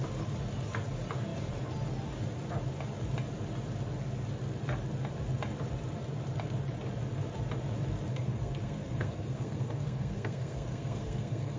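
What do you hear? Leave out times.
Diced onion and garlic sizzling steadily in oil in a nonstick frying pan as a wooden spatula stirs them, with scattered light scrapes and taps of the spatula on the pan, over a steady low hum.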